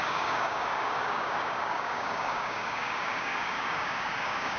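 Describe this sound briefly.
Steady, loud rush of jet engine noise from a four-engine Boeing 747-8 freighter (GEnx turbofans) as it lands and rolls out on the runway.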